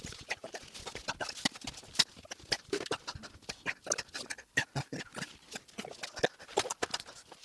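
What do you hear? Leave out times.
Plasterboard being handled and put up on a ceiling from a stepladder.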